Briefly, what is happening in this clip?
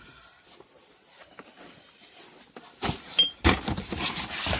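An insect trills steadily in a fast, even, high-pitched pulse.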